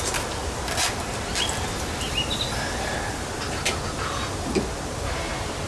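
A handful of sharp, isolated clicks and snaps from hands working wires and plastic zip ties, over a steady low rumble.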